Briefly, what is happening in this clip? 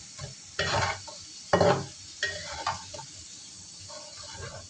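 Potato wedges sizzling steadily in hot oil in a nonstick wok. A spatula scrapes and knocks against the pan several times as the fries are scooped out.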